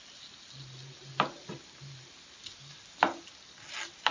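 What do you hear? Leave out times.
Nylon slotted spatula scraping and tapping against a nonstick grill pan as sliced onions and green bell peppers are stirred: about ten separate clicks and scrapes at uneven intervals. A faint frying sizzle runs underneath.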